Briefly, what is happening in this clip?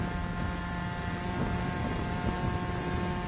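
Onboard sound of a Bixler foam RC plane's electric motor and pusher propeller running, a steady whine over rushing wind.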